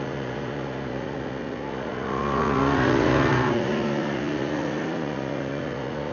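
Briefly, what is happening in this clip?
Yamaha MT-07's 689 cc parallel-twin engine heard from the rider's seat, revving up and down while riding.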